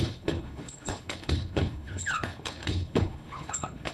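A carpet knee kicker is bumped over and over, a run of knocks about twice a second as it stretches the carpet toward the wall. A short falling squeal comes about halfway through.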